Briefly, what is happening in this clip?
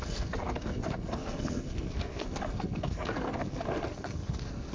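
Mountain bike riding down a rocky singletrack: wind rumbles on the camera microphone over a constant irregular clatter of tyres on stones and the bike rattling.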